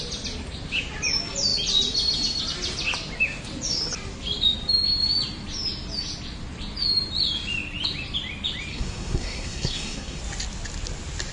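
Small birds singing. Fast trills of rapidly repeated high notes come first, then scattered, varied chirps that die away about three quarters of the way through.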